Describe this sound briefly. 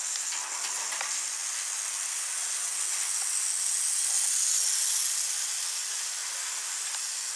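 Tyco Burlington Northern electric model diesel locomotive and freight cars running on the layout track.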